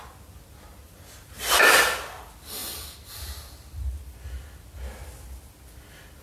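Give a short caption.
A kettlebell lifter breathing hard: short, forceful exhalations in clusters.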